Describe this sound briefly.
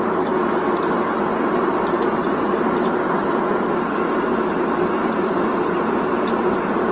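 Steady, unbroken cabin noise of an aircraft in flight, engine and airflow rushing evenly, with a low hum running through it and a few faint ticks.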